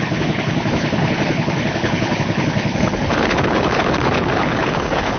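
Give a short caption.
Passenger train running at speed, heard from an open coach doorway.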